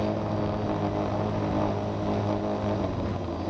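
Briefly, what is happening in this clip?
Camera drone's electric motors and propellers whirring steadily, heard close from the drone's own camera.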